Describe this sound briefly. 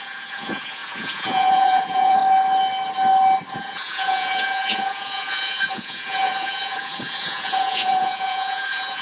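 CNC router spindle whining at a steady high pitch while its bit carves grooves in a wooden panel, with a rough cutting hiss beneath.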